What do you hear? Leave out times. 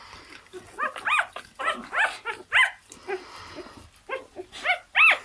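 Newborn puppies, six days old, squeaking and whimpering as they nurse.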